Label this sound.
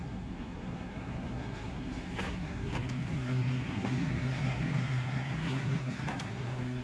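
air conditioner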